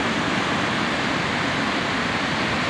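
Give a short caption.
Ocean surf, a steady rush of noise without any distinct wave crashes.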